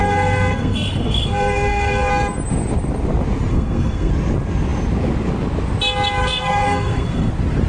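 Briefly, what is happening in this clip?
Vehicle horn honking.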